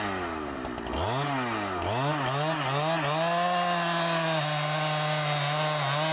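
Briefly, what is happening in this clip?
Large two-stroke chainsaw cutting rain tree wood.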